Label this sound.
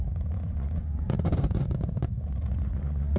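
fireworks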